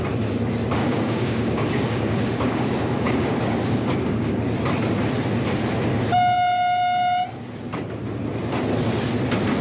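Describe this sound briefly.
Steady running noise heard from inside the cab of a Pakistan Railways HGMU-30R diesel-electric locomotive, with the wheels clattering over the rails of a steel truss bridge.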